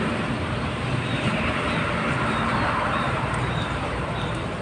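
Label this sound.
engine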